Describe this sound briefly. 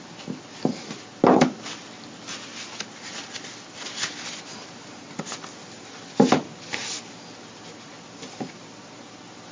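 Hand work on a bookbinding tray: glued bookcloth being turned in over the board edges, with soft rubbing and a few sharp knocks of board on the bench.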